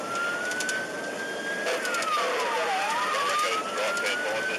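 Fire truck siren wailing: its pitch drops over about a second, about two seconds in, then climbs slowly back up and holds, over the steady noise of the truck driving.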